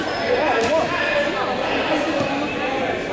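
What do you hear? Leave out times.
Rubber dodgeballs bouncing and smacking on a hardwood gym floor again and again, amid indistinct shouting and chatter from players, all echoing in a large gymnasium.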